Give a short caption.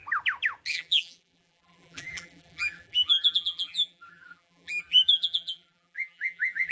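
White-rumped shama (murai batu) singing in loud bursts of whistled phrases, separated by short pauses, mixed with fast rattling chatter (ketrekan).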